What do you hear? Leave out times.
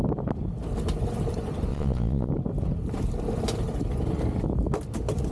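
Heavy low rumble of wind buffeting the microphone aboard a boat trolling through choppy water.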